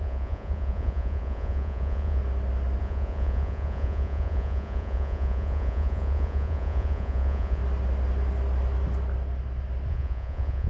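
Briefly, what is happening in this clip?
Heavy truck's diesel engine idling steadily.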